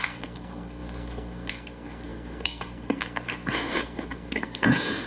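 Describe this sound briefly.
Close-miked chewing and mouth sounds of a person eating aloo paratha flatbread: wet smacks and clicks, over a steady low hum.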